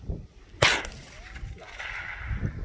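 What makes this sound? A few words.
gunshot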